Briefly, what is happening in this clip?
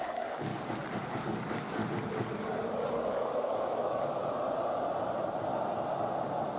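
Large football crowd of Persebaya supporters chanting in unison.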